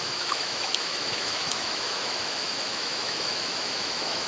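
Steady wash of river water with a constant high insect drone over it, and a couple of faint ticks in the first second.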